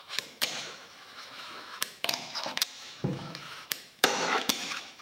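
Fingerboard rolling across a tabletop, its wheels hissing, with several sharp clacks from the board's tail popping and landing, and a dull thump about halfway through.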